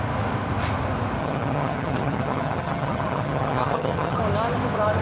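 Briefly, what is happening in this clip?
Steady street traffic noise with indistinct voices.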